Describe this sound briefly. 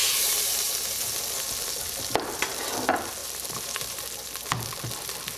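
Oil sizzling in an Instant Pot's stainless inner pot on the sauté setting as flour-dredged round steak browns.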